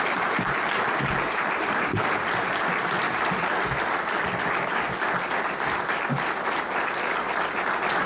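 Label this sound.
applause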